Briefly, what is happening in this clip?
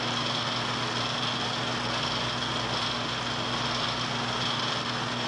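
Film projector running: a steady mechanical whirr with a low hum and a thin high whine, unchanging throughout.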